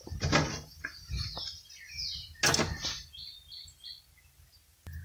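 Light clicks and a sharp knock of hand tools on the engine's rocker arms, with small birds chirping faintly in the background. A low steady hum comes in near the end.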